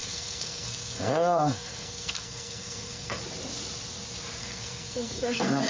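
Steak and shrimp sizzling steadily on a grill grate over hot coals, with a couple of sharp clicks of metal tongs as the food is turned.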